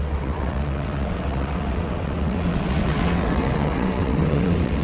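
Steady road-vehicle noise: a low engine rumble and hum with tyre and road hiss, swelling slightly from about two and a half seconds in.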